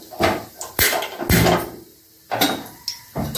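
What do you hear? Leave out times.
Bay leaves and cinnamon sticks sizzling in hot oil in an iron karahi.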